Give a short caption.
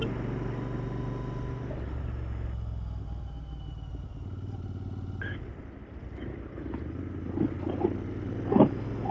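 Royal Enfield Interceptor 650's parallel-twin engine running under way.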